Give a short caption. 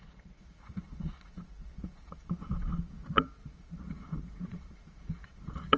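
Rumbling, bumping handling noise from an action camera being moved about at ground level.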